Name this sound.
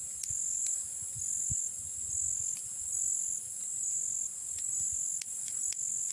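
cricket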